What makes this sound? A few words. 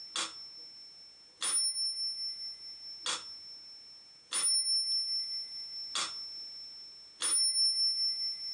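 metronome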